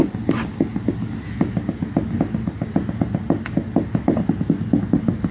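Fingers tapping lightly on a vehicle windshield's glass: quick, quiet taps, about four or five a second, irregular.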